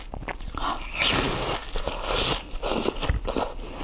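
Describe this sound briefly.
Close-miked crunchy biting and chewing of a hard frozen white dome-shaped treat: a dense run of crisp cracks.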